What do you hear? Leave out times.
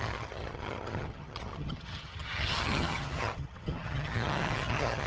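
Skis scraping and skidding over icy, hard-packed snow in repeated surges, one with each turn. A steady low rumble of wind buffets the camera microphone throughout.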